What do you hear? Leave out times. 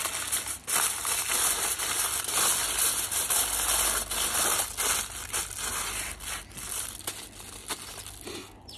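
Aluminium foil crinkling and crumpling as it is folded and pressed tightly around a smoked pork butt: the wrapping stage of the cook.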